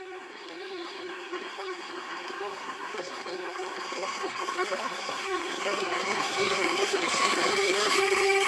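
A long freight train of sliding-wall box wagons rolling past, a steady rush of wheels on rail with a steady ringing whine over it, growing steadily louder.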